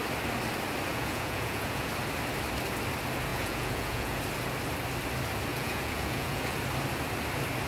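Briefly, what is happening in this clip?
Heavy rain falling, a steady even hiss of rain on surfaces.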